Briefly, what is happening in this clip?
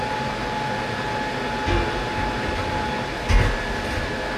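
Steady fan-like mechanical hum with a constant tone under it. Over it come a few dull knocks as the heavy steel grinder stand is handled and set upright on the steel welding table.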